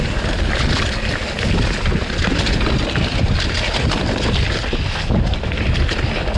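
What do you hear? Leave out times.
Mountain bike ridden fast along a dirt singletrack: a continuous clatter and rattle of the bike over the rough ground and tyres on dirt, with wind rumbling on the microphone.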